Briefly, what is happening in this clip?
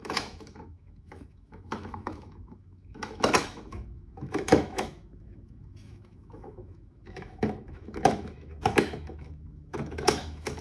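Irregular sharp clicks and knocks of hard plastic as toy washing machines are handled: small round doors opened and shut, tops pressed, the toys set down on a wooden table.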